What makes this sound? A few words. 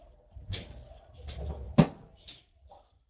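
breathing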